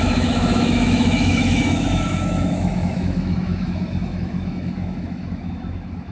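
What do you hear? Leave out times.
MAN class 621 diesel railcar train passing close by, its engine running with a steady low drone and its wheels rumbling on the rails.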